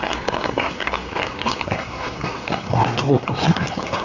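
Footsteps of a person walking along a forest trail: a run of short, irregular steps. A faint voice is heard briefly about three seconds in.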